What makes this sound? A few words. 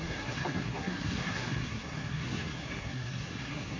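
train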